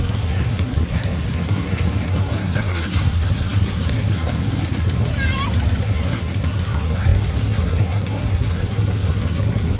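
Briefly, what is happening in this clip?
A muscle car's engine running with a low, steady rumble as the car rolls slowly past at low speed.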